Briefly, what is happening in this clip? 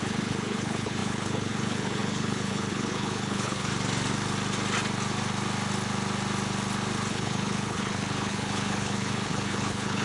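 Small engine on a homemade hydraulic backhoe running steadily, driving the hydraulic pump as the boom is worked.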